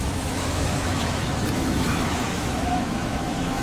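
A steady, even rumble of noise like distant road traffic, with no distinct events.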